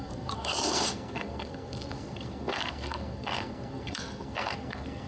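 A person eating Samyang spicy noodles close to the microphone: one short slurp about a second in, then chewing with a string of short mouth clicks.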